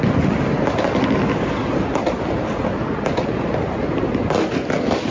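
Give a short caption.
Fireworks going off without a break, a dense run of sharp bangs and crackling reports, many overlapping.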